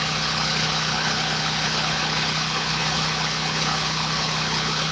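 Ridgid RD6800 generator's Yamaha 360 single-cylinder engine running at a steady speed, an even hum that does not change.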